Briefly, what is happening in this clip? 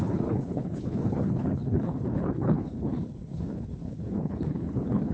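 Water buffalo grazing in dry grass.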